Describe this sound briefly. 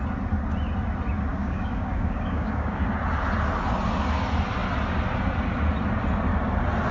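Two approaching EMD diesel locomotives, a GP18 and a GP10, with a steady low engine rumble that grows slowly louder.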